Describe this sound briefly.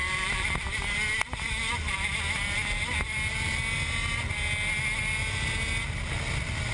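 TM K9c 125cc two-stroke shifter kart engine at racing speed, heard from on board. Its pitch rises and falls over and over as it accelerates up through the gears and drops back for the corners.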